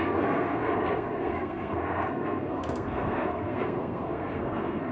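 Engine of a passing airplane overhead, a steady sound that slowly fades away.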